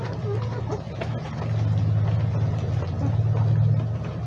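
A steady low hum, like a running motor or engine, over a faint even hiss.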